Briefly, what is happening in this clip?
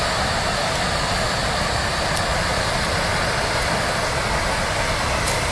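Steady rushing of floodwater pouring through the open spillways of the Dobczyce dam on the Raba river, an even, unbroken noise at high discharge.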